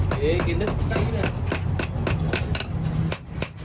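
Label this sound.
hammer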